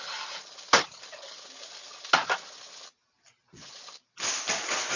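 Food sizzling in a skillet on a stovetop, heard through a phone's microphone on a video call, with two sharp knocks about one and two and a half seconds in. The sound cuts out briefly a little past halfway, then the sizzling hiss returns.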